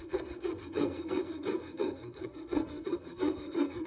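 Coping saw cutting a curve through a wooden board, in quick back-and-forth strokes of about three a second, the blade being turned along the cut.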